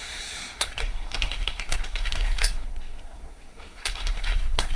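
Typing on a computer keyboard: a run of quick key clicks, a pause of about a second, then another burst of clicks near the end.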